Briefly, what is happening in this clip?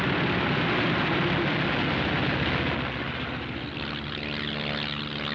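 Four-engine heavy bomber's propeller engines running at full power as it rolls for takeoff: a loud, dense roar.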